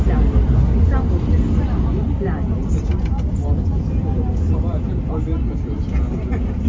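Inside a moving tram: the steady low rumble of the tram running, with passengers' voices talking indistinctly over it.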